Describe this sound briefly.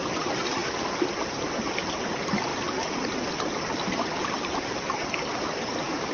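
River water flowing steadily, an even rushing noise without pause.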